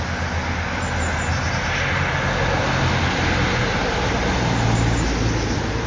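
Robotic lawn mower running as it drives over grass, a steady low motor hum with a hiss over it; the hum shifts a little about five seconds in as it turns.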